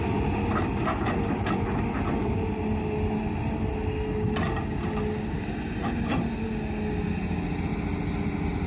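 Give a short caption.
Excavator's diesel engine running under load, its pitch dipping and recovering repeatedly as the hydraulics work, with scattered sharp knocks and clanks.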